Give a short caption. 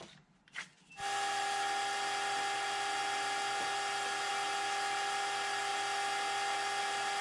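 AL960B metal lathe running steadily with a machine whine while a boring bar cuts inside the spinning workpiece, boring out its bore.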